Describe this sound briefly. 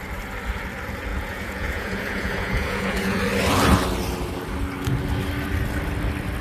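Wind rumble on the microphone and tyre noise from riding a road bike.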